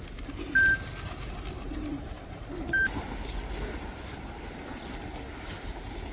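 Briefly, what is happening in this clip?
A large flock of domestic pigeons cooing in a steady, continuous murmur.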